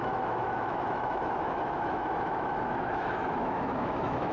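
Cab-interior noise of a C751B metro train running steadily through an underground tunnel: a continuous loud rumble of wheels on rail with a faint steady whine from the traction motors.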